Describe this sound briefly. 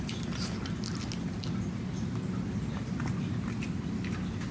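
Shih Tzu eating sardines and rice off a ceramic plate: scattered wet chewing and licking with small sharp clicks, over a steady low hum.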